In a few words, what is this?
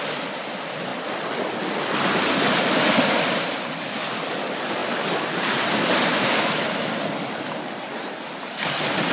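waves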